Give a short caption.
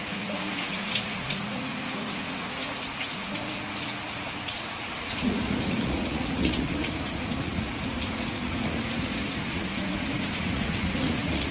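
Rain falling on a patio and plants, scattered drops ticking through a steady patter.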